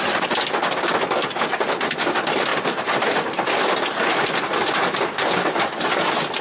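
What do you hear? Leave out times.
Heavy rain and hail pelting wet pavement and parked cars, with hailstones up to ping-pong-ball size.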